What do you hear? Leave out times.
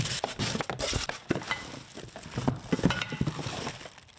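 Cardboard packaging and plastic wrap rustling and crinkling as parts are unpacked from a large shipping box.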